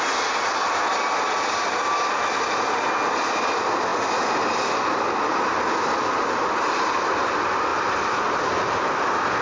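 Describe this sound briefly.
Garuda Indonesia Airbus A330 jet engines running on a wet runway: a loud, steady roar with a faint whine drifting in pitch now and then.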